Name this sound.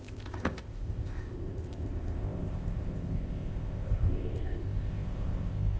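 water splash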